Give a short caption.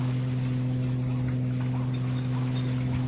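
A steady low hum.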